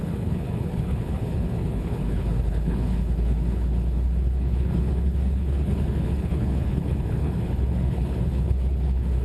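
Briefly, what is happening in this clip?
Embraer 190 jetliner heard from inside the cabin on final approach: a steady low rumble of its turbofan engines and the airflow.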